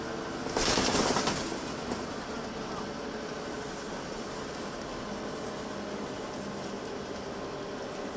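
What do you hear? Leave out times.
Inside a moving Volvo B10BLE single-decker bus: the engine and drivetrain run steadily with a faint whine and cabin rattle.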